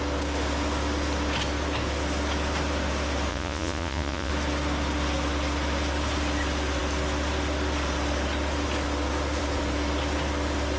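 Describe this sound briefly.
Caterpillar 312 hydraulic excavator's diesel engine running steadily under load as the machine pushes through brush, with a constant low drone. Scattered short sharp cracks of branches breaking come now and then over the engine.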